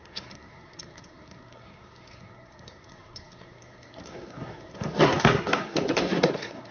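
Water dripping and trickling from a toilet's wall supply shutoff valve, then running and splashing much louder for about two seconds near the end.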